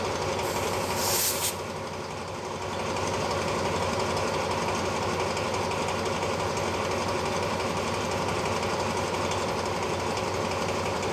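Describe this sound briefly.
Diesel-electric locomotive 4212 idling at a standstill: a steady, loud, rattling engine note.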